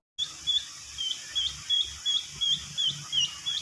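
Peafowl chicks peeping: a steady string of short, high peeps, each falling in pitch, about three a second.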